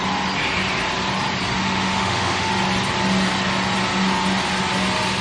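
Steady rumbling noise with a low, even hum underneath, holding level throughout.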